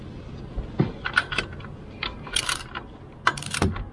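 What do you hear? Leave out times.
Hand socket ratchet clicking in short irregular runs, with sharp metal clinks, as a bolt is turned on the tractor's underside above an oil drain pan.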